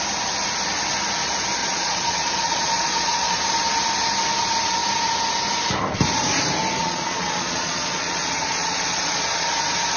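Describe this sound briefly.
Carpet-cleaning extraction wand drawn across wet carpet, its suction giving a steady airy hiss with a steady whine.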